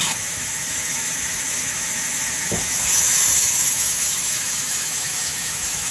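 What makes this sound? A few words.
band saw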